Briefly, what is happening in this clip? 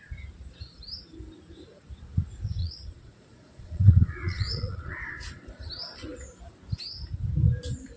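Small birds chirping.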